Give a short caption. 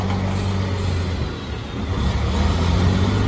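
Diesel engine of a Mack MR front-loader garbage truck with a McNeilus Atlantic body running.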